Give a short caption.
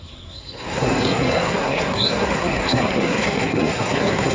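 A brood of baby chicks peeping, many short high chirps.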